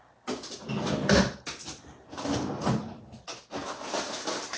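Kitchen clatter of things being fetched and handled, with one sharp knock about a second in, the loudest sound, then rustling and smaller knocks.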